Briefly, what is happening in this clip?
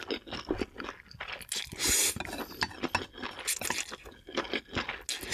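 Close-miked noodle eating: Indomie goreng slurped through the lips in several long, loud slurps, between them wet chewing and crunching.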